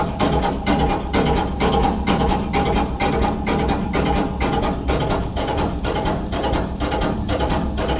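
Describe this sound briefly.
Small steam tank locomotive working, heard on its footplate: a fast, even beat of clanks and chuffs.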